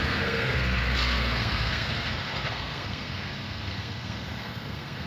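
Audi Q5 running on the lift, heard from underneath beside its S tronic gearbox: a steady mechanical running noise, with a low hum that drops away about two seconds in.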